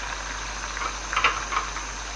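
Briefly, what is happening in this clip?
Thinly sliced onions deep-frying in a wok of hot oil.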